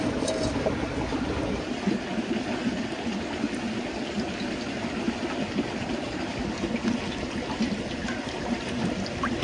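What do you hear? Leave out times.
A soft hiss of oil heating in a wok.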